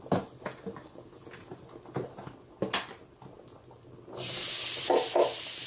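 A few light handling clicks, then about four seconds in diced onion and bell pepper drop into a hot oiled skillet and start sizzling steadily. Two sharp knocks come just after the sizzle starts.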